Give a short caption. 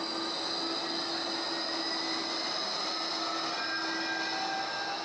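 Bombardier Flexity 2 light-rail tram passing.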